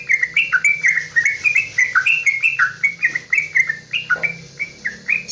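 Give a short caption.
A yellow-vented bulbul (trucukan) singing its long, loud 'goklikan' chatter.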